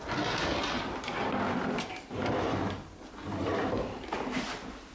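Bathroom vanity drawers being pulled open and pushed shut by hand several times, each a short sliding rumble.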